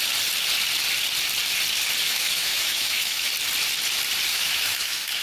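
Audience applauding, a dense steady clapping that eases off near the end.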